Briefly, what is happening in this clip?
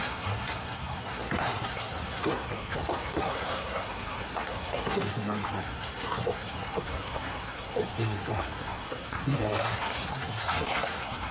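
Water splashing and sloshing as large crocodiles thrash and move through a feeding pool, with repeated short, sharp splashes scattered throughout.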